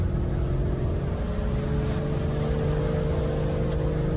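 Road and engine noise heard inside a moving car's cabin. There is a steady low rumble, with an engine hum that slowly rises in pitch as the car speeds up.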